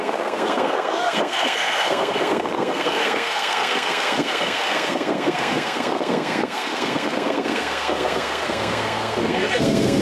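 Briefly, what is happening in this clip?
Tractor engine running steadily as it tows a fishing boat up the beach on a rope, with men's voices and breaking surf mixed in.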